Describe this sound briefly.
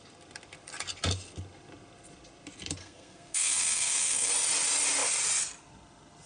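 Hands prying apart and handling a plastic mould box and silicone mould halves: scattered clicks, taps and small knocks.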